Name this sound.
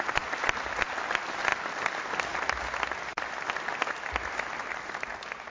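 applause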